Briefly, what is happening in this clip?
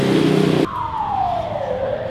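A street siren wailing.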